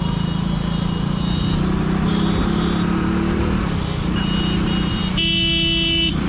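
Motorcycle engine running steadily under way. About three-quarters of the way in, a vehicle horn sounds once for about a second.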